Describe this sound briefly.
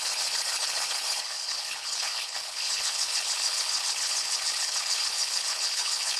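Bosch dishwasher's water spray heard from inside the tub during the rinse and heating stage: a steady, rattling hiss of water hitting the camera and racks.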